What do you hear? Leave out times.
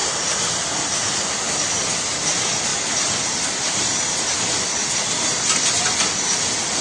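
Wet-wipe packaging line with a high-speed checkweigher running at about 150 packs a minute: conveyor belts and machinery make a steady, even machine noise, with one brief louder clatter late on.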